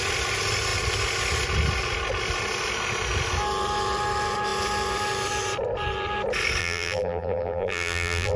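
Motors of a Diecast Masters 1:20 CAT 330D L radio-controlled excavator running as its boom, arm and bucket move. The sound is a steady mechanical whine that changes pitch in steps as different functions start and stop.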